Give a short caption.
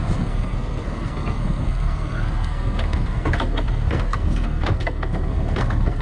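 Small fishing boat's motor running steadily at trolling speed, a low continuous rumble.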